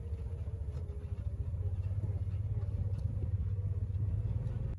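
A farm vehicle's engine running steadily at low speed, with a fast, even low pulse. It cuts off abruptly just before the end.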